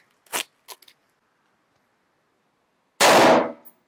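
A few faint clicks in the first second, then two rifle shots about a second apart near the end, each ringing off the walls of an indoor range.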